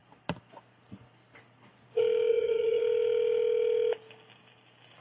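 Telephone ringback tone heard down the line by the caller: one steady two-second ring in the North American two-seconds-on, four-seconds-off cadence, the other end ringing before it is answered. A small click comes about half a second in.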